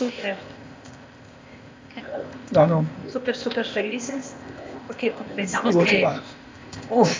Cl., Armenia, Quindío, Colombia - Una tarde en la IU EAM
docentes hablando de proyecto integrador, relacionado con el café